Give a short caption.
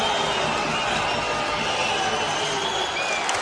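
Basketball game sound in an arena.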